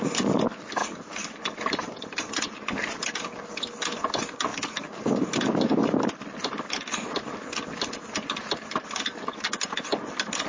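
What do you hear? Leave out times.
Ratcheting wrench clicking rapidly in repeated runs as a stiff nut on a pickup's front suspension is worked around, with brief rustling of gloved hands and tool.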